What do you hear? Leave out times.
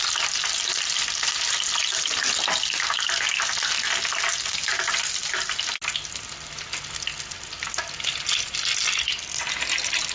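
Tempura-battered prawns deep-frying in hot oil.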